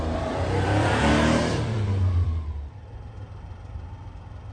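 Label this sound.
vehicle engine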